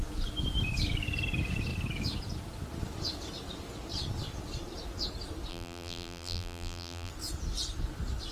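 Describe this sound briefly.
Birds chirping and calling in park trees: many short high chirps throughout.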